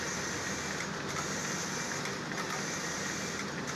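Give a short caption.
Cixing GE2-52C computerized 12-gauge jacquard flat knitting machine running, its two-system cam carriage traversing back and forth across the needle beds.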